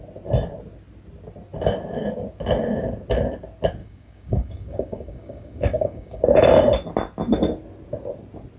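Dumbbell weight plates and a threaded spin-lock bar being handled: a string of knocks and clinks, some with a brief ringing, and a louder cluster of clanks about two-thirds of the way in.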